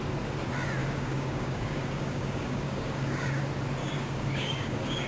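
Birds calling, a handful of short chirping calls that cluster in the second half, over a steady low rumble.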